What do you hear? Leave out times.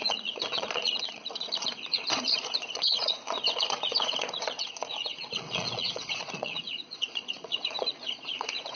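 A flock of young chicks peeping continuously, with many overlapping short, high chirps.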